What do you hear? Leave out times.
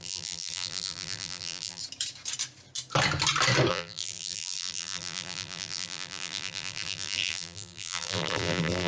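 Washing dishes at a kitchen sink.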